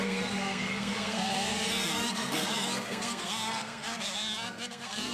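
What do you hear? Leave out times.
Several 50cc two-stroke motocross bikes racing, their high-pitched engines revving up and down constantly as riders accelerate and back off around the track. A steady low drone runs underneath.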